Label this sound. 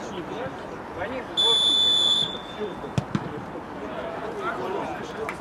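referee whistle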